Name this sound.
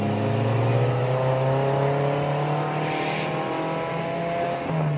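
car engine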